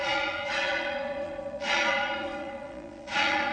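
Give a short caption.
Bell ringing.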